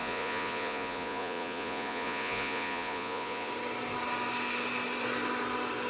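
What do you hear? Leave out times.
Canister vacuum cleaner running, its motor whining steadily.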